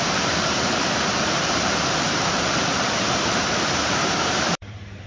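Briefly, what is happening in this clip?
Mountain waterfall cascading over rocks: a steady, loud rush of water.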